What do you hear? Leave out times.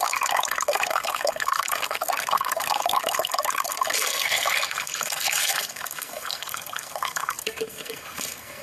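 Water pouring hard into a plastic bucket, splashing as the bucket fills.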